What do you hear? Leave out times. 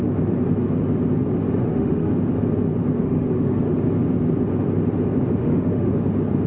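Steady in-flight cabin noise of a Bombardier CRJ700NG airliner: a constant low drone from its rear-mounted General Electric CF34 turbofans and the airflow over the fuselage, with a steady hum in it.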